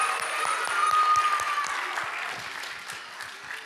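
Audience applauding, the clapping dense at first and then thinning out and fading over the last couple of seconds.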